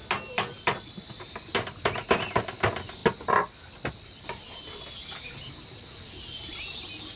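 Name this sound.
cleaver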